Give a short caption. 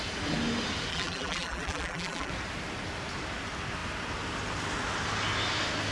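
Steady outdoor background noise: a low rumble and hiss.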